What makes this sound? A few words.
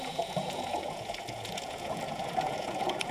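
water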